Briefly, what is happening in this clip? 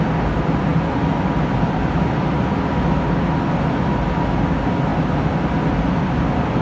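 Paint booth ventilation fans running, a steady loud drone with a constant hum and a faint high whine.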